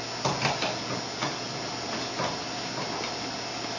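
Scattered light metal clicks and knocks of two wrenches working a mini-split line set's quick-connect fitting as it is snugged tight, over a steady low hum.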